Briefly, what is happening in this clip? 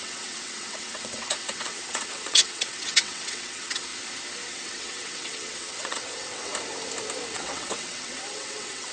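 Scattered sharp clicks and light metallic taps from flexible braided stainless-steel water-heater supply hoses and their fittings being handled and moved, over a steady hiss.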